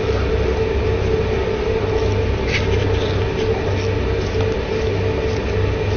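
A steady low machine hum, with a few faint clicks and scrapes as a zucchini is pierced and cored with a screwdriver.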